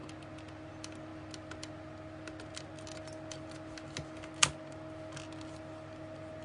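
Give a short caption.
Irregular sharp clicks and light clinks of small hard objects being handled, about twenty scattered through, over a steady low hum.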